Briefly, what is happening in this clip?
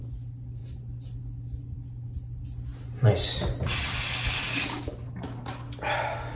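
Tatara Muramasa safety razor scraping through lathered stubble in short, faint strokes.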